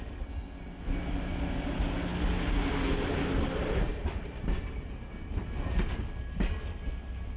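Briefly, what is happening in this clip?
Passenger railroad cars rolling past close by, their steel wheels clacking irregularly over rail joints over a steady low rumble.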